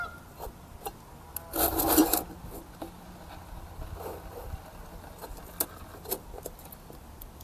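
Small metal scrapes and clicks from a metal cup being handled on the top of a small wood-burning camp stove, with one longer, louder scrape about two seconds in.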